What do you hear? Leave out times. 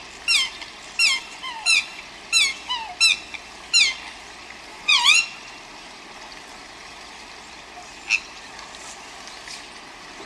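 Swan calling: a quick series of about ten short calls, each falling in pitch.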